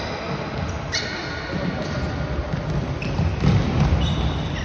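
Floorball match on an indoor court: players' feet thudding on the sports floor, with short high squeaks and a sharp stick-or-ball click about a second in, echoing in the hall.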